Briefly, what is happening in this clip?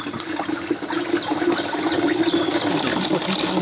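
Water running steadily from a bamboo pipe spout, a continuous pouring and splashing.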